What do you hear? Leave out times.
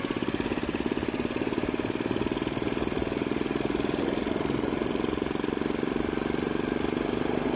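Turbocharged 10 hp Yanmar-clone single-cylinder diesel on a racing lawn mower, running hard under load at speed.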